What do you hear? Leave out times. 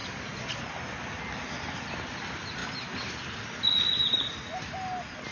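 Birds chirping in short, quick series of high notes.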